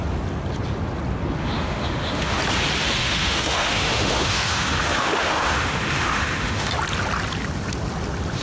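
Shallow water lapping and washing at the edge of a sandy beach, swelling to a louder wash about four and a half seconds in and then settling back.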